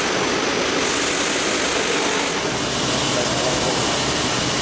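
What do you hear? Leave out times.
NAVONA shopping-bag square-bottom folding and gluing machine running with a steady mechanical noise.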